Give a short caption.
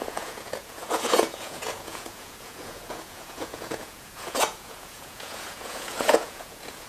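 Carving knife slicing shavings from the handle of a green maple spoon: irregular crisp cuts, a few at a time.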